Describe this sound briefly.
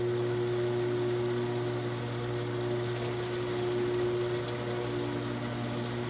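Metal-cutting saw's electric motor running with a steady hum, with a few faint ticks over it.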